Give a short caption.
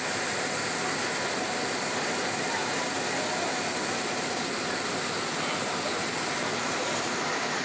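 Steady cabin noise inside a Volksbus 17-230 OD city bus driving on a wet road: a constant rush of engine, tyre spray and rain.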